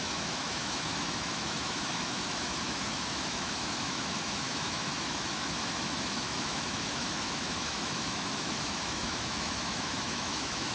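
Small mountain waterfall, water rushing steadily over rocks.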